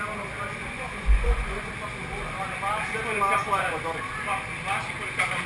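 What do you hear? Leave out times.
Indistinct talking.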